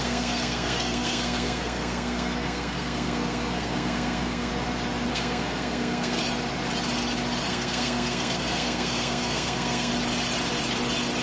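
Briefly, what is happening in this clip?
Generator set running steadily: a loud, even engine drone with a constant hum.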